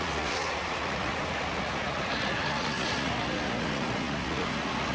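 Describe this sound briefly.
Steady city road traffic: cars and other motor vehicles running along the road close by, with a low engine hum under a constant wash of noise.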